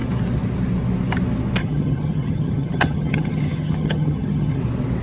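Paper planner dividers and pages being handled and swapped in a planner: a handful of light clicks and taps, one sharper click about two and a half seconds in, over a steady low hum.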